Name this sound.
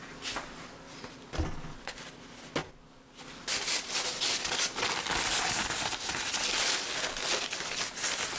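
paper towel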